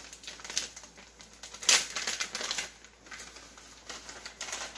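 Plastic bag of sliced almonds crinkling and crackling in gloved hands as it is opened and tipped, with irregular clicks and one sharper crackle about two seconds in.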